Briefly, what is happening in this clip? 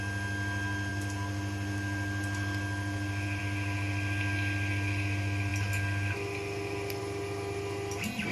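Creality Ender 5 3D printer running: a steady whine and hum from its fans and stepper motors.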